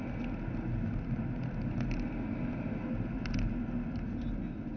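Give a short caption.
Vauxhall Astra VXR's 2.0-litre turbocharged four-cylinder engine running at speed, heard from inside the cabin with tyre and road noise.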